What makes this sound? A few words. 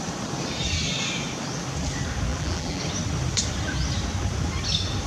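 outdoor ambience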